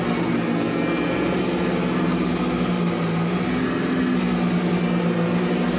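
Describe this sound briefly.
Montgomery Ward SP8804 (a Eureka-built upright) vacuum cleaner running steadily while pushed across carpet, its motor hum wavering slightly in pitch.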